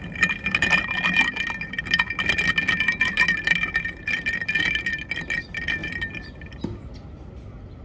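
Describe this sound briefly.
Ice cubes rattling and clinking quickly against the inside of a glass mason jar as an iced coffee with milk is stirred with a straw, the glass ringing under the clinks.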